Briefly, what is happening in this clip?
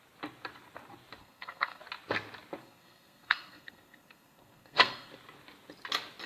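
Scattered clicks, taps and light rattles of a vintage plastic toy car and its small metal parts being handled on a wooden table, with a screwdriver working at the chassis.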